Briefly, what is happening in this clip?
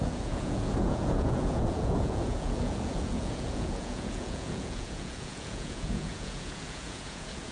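Steady rain falling.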